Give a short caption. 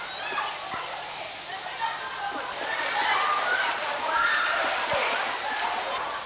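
Children's indistinct voices and shouts in an indoor swimming pool, over water sloshing and splashing as they swim.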